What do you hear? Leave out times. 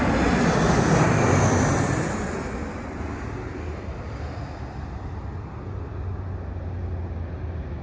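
Two jet airliners passing low overhead on final approach, one after the other.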